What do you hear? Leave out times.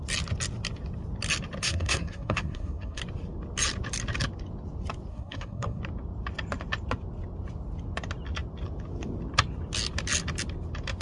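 Ratcheting wrench clicking in quick runs of strokes with pauses between, as self-tapping bolts are driven through the retaining ring onto a car blower motor.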